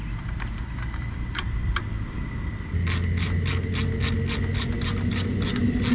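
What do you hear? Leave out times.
Trailer jack being cranked by its side handle.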